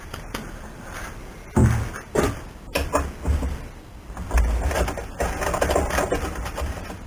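Handling noise: a run of light knocks and clicks with rustling as hands work inside an aluminium-extrusion CNC frame. It starts about two seconds in and dies away near the end.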